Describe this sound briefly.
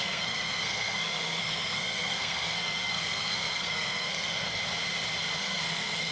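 Twin Pratt & Whitney F100 turbofans of an F-15E Strike Eagle running at ground idle: a loud, steady jet whine with high unchanging tones over a constant rush.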